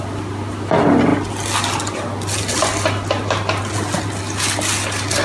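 Small hard objects being handled, knocking and clinking: one sharp knock about half a second in, then a scatter of lighter clicks.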